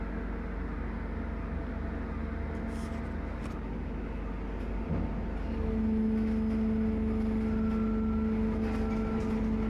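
Steady machinery hum of a rubber-tyred gantry crane, heard inside its operator's cab. About five and a half seconds in, a louder hum with a steady pitch sets in as the crane's drives run, and a few clicks come near the end.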